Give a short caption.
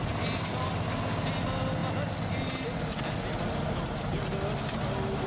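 Truck engine and road noise heard inside the cab while driving: a steady low drone with no change in speed.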